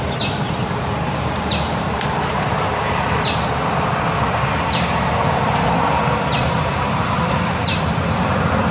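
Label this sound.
bird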